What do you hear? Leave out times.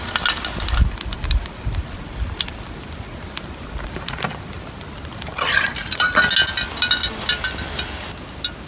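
Wheat fritters sizzling in hot oil in a small metal frying pan, a dense, even crackle.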